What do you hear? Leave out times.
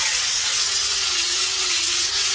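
Angle grinder with a sanding disc running against an Arbutus wood walking stick, with a steady abrasive rasp over the motor whine.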